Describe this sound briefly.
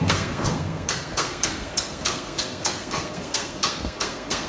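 Aluminium alloy die-casting machine running through its cycle.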